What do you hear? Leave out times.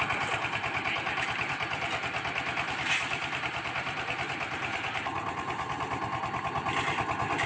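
Portable concrete mixer's small single-cylinder engine running steadily at a constant speed, with a rapid even pulse.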